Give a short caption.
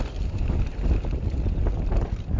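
Wind buffeting the microphone of a chest-mounted action camera on a moving mountain bike, with tyres running over a dirt trail and the bike clattering and knocking over bumps.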